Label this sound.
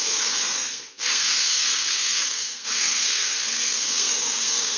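steam cleaner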